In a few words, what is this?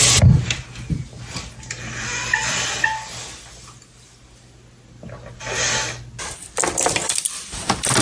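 pouring water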